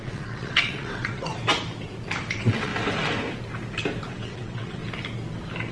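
Close-up chewing and crunching of hard-shell tacos, with scattered short crackles and a denser run of crunching about two and a half seconds in.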